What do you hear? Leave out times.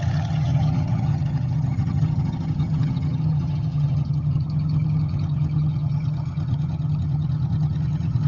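K-series-swapped Honda Civic wagon's engine running steadily at low revs as the car creeps slowly away.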